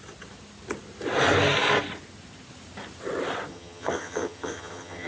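Pen scratching on paper in short drawing strokes, the longest about one and a half seconds in and another about three and a half seconds in, with a sharp click about four seconds in.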